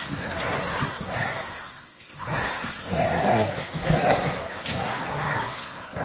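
Dogs making noise while they exercise, with a dip in level about two seconds in.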